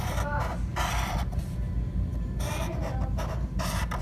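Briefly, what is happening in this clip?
Sharpie permanent marker scratching across paper in a run of short, separate strokes with brief pauses between them, as small spiky shapes are drawn.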